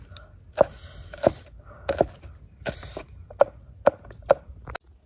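Cleaver chopping garlic cloves on a round wooden chopping block: about eight sharp knocks of the blade into the wood, unevenly spaced, with faint scraping between some strokes.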